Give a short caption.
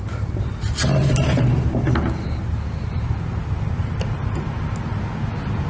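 Chip-carving knife cutting and scraping in a wooden block, faint short scratchy strokes and clicks as the bottoms of the carved notches are cleaned out.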